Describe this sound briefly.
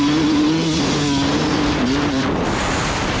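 Yamaha YZ250 two-stroke dirt bike engine being ridden, its revs rising and falling again and again as the throttle opens and closes and it shifts through the gears.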